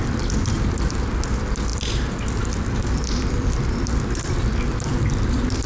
Muzej norosti, Museum des Wahnsinns, courtyard, Trate, Slovenia - rain, frontside